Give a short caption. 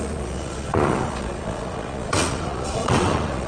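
Butcher's cleaver chopping through meat and bone on a cutting counter: four sharp chops at uneven intervals.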